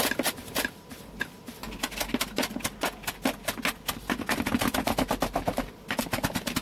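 Chef's knife rapidly chopping fresh dill and parsley on a cutting board: a quick run of sharp knife taps, several a second, thinning out briefly about a second in and pausing shortly before the end.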